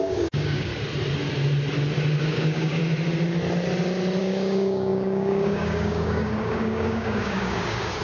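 Sports car engines passing on a wet street: a quick rev up and down, then one car's long steady engine note that falls in pitch near the end as it moves away. The sound breaks off abruptly twice.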